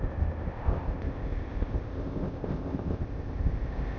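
Wind buffeting the microphone on a moving motorcycle in a strong crosswind, a steady low rumble mixed with the engine and road noise.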